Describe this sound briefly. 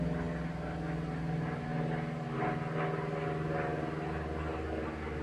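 Steady mechanical hum of a motor: several held tones over a low drone, shifting a little in pitch.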